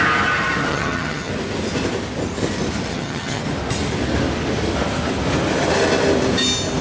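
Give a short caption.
Metra Electric Highliner electric multiple-unit commuter train running past and away on the rails.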